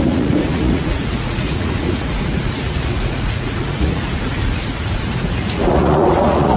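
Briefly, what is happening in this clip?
Steady rainfall with rolling thunder.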